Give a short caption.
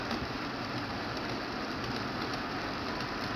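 HO-scale model trains running past on the layout: a steady rolling noise of small wheels on track and electric motors.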